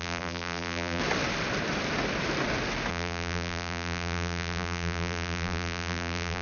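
Heavy rain beating steadily on a car's windshield and roof, heard from inside the moving car, with a low steady drone from the engine and the wet road underneath.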